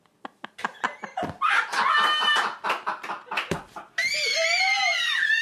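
A woman laughing hard, breaking into a long, high-pitched, shrieking laugh about four seconds in.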